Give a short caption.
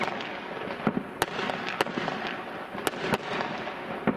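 Aerial fireworks going off across the neighbourhood: a dense, irregular run of sharp bangs and cracks over a continuous wash of overlapping bursts.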